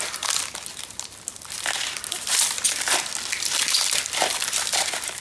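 Plastic barrier film crinkling under gloved hands, with the crackle of cohesive grip tape being pulled off its roll and wound around a wrapped tattoo machine, in irregular rustles.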